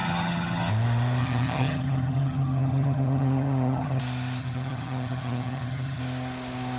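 Porsche 718 Spyder RS's naturally aspirated 4.0-litre flat-six running under way at steady revs. Its pitch steps up about a second in and dips briefly about four seconds in.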